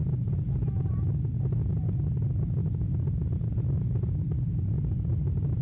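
Airbus A350 jet engines and runway rumble heard from inside the passenger cabin during the takeoff roll: a loud, steady, deep roar.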